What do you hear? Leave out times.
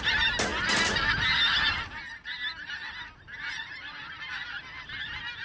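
A large flock of wild geese honking in a dense, continuous chorus.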